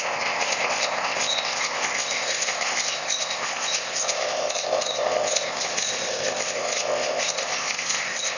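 Battery-powered plastic toy trains running on plastic track: a steady mechanical whir and rattle of their motors and wheels, which cuts off suddenly near the end.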